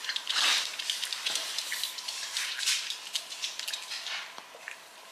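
Small dog (maltipoo) sniffing along a hard floor: quick short sniffs and light clicks of its claws as it walks, with one louder sniff about half a second in.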